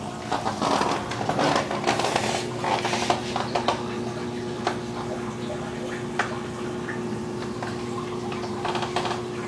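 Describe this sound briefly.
Saltwater aquarium's water pump and filter running: a steady hum under constant trickling, bubbling water.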